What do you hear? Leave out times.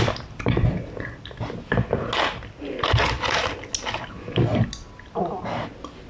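Close-up chewing and crunching of hard chocolate from an Easter egg, right at the microphone.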